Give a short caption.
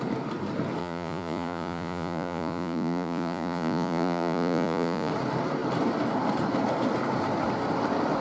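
Hornby OO gauge model train, a steam locomotive hauling wagons, running along the layout track.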